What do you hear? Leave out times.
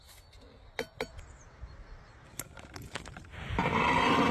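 Cooking sounds at a cast-iron pan over a campfire.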